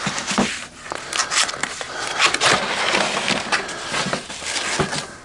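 Cardboard box flaps and a foam packing sheet being handled as the heated bed is uncovered: a quick run of rustles, scrapes and light knocks that dies away shortly before the end.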